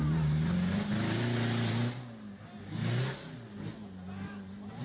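Off-road 4x4 engine revving hard in bursts, its pitch rising and falling, loudest for the first two seconds, easing off, then surging again about three seconds in.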